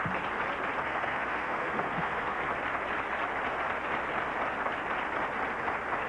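Studio audience applauding, breaking out suddenly and keeping up steadily.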